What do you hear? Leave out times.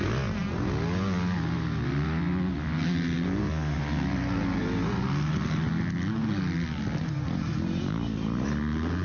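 Several motocross bike engines revving and passing close by, their pitches rising and falling and overlapping.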